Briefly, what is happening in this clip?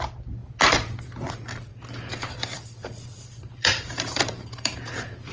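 Hands handling a plastic DVD case and loading the disc into a game console: a run of sharp plastic clicks and snaps.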